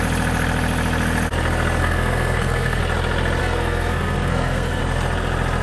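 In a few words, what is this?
tractor engine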